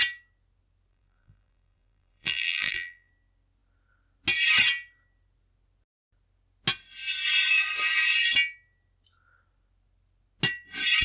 Sound effects > Objects / House appliances
sword small blade slides sound 09202025
slide sword sound inspired by tmnt 2012 or fate stay night heaven feel. recorded from a cleaver slide on a metallic cleaver's flat body.
attack, battle, blade, combat, demonslayer, duel, fate, fight, fighting, karate, katana, knife, kung-fu, light, martialarts, medieval, melee, metal, ninjutsu, samurai, scrape, slide, sword, swords, weapon, weapons